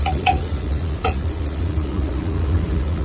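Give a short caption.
Metal cookware clinking: a lid and a spoon knocking against aluminium pots, in short ringing clinks.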